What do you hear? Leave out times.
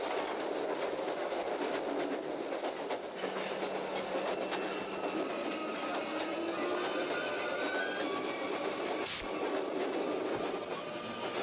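Passenger train running at speed, heard from inside the carriage.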